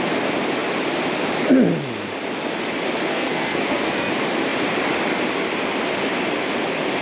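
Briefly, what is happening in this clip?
Steady rush of surf breaking and washing up a sandy beach.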